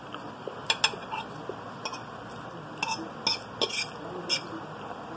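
Metal fork clinking and scraping against a plate as food is cut and picked up: two sharp clinks about half a second in, then a cluster of clinks between two and a half and four and a half seconds in.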